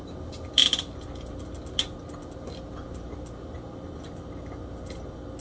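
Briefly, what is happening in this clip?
A few faint clicks and taps of someone eating a meal.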